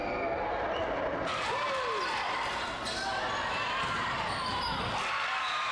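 Live volleyball rally in a gym: sneakers squeaking on the hardwood floor in short rising-and-falling chirps, with players' voices and a sharp hit of the ball about two and a half seconds in.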